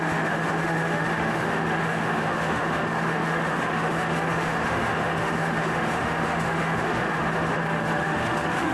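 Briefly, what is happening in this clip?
Automatic napkin folding and packing machinery running.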